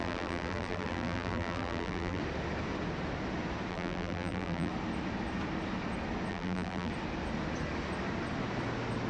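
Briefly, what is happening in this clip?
Steady, loud mechanical din of a running recycling line: belt conveyors and crushing machines, with a low hum underneath.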